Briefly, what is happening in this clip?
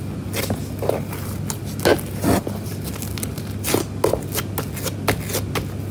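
Hands squeezing and kneading slime, making irregular sticky clicks and small pops as it is pressed and pulled apart.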